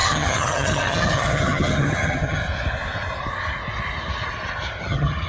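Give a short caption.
Xicoy turbine engine of a CARF Rebel RC jet whining as the jet flies passes.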